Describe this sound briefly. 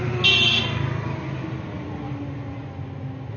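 Street traffic.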